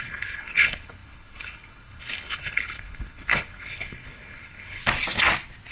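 A glossy paper flyer being unfolded and handled: short rustles and slides of stiff paper, a handful of separate ones, the loudest a little after four and a half seconds in.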